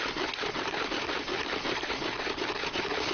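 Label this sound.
fire plow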